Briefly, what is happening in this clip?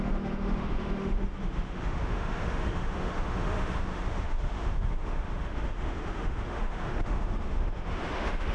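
City road traffic with wind buffeting the microphone.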